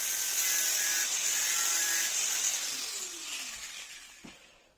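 Corded angle grinder grinding down a window-hardware part that did not fit, a loud steady hiss. About three seconds in it is switched off and the disc winds down with a falling whine, fading out near the end.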